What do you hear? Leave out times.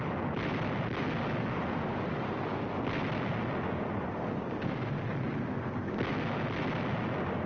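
Artillery barrage.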